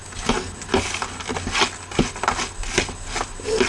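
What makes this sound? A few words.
fork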